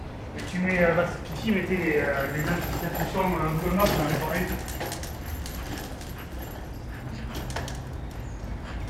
Rue des Faures, Bordeaux, France - Saturday night under covid-19
A walk in Bordeaux a saturday night.
8:00 p.m. applause. Almost empty streets. Only the poorer people are outside. 5 magpies.
Recorded with a pair of LOM Usi pro and Zoom H5.
40 minutes of recording cut and edited.
France métropolitaine, France